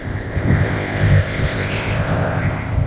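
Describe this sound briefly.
A car passing by.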